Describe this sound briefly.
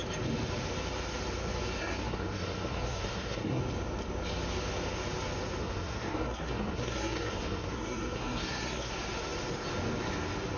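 Pet-treat extruder production line machinery running: a loud, steady mechanical din with a constant low hum and several steady tones over it.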